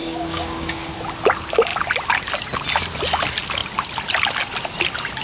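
A lapwing bathing in shallow water, flicking and splashing water with its wings in a quick run of small splashes and drips that begins about one and a half seconds in.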